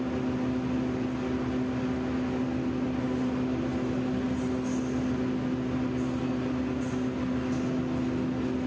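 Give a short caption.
KRD diesel commuter train heard from inside the carriage as it rolls slowly into a station: a steady engine hum with a few fixed tones over the low rumble of the running gear on the track.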